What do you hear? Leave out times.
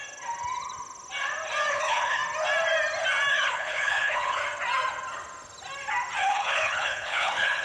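A pack of beagles baying on a rabbit's trail, several hounds giving voice at once in overlapping calls.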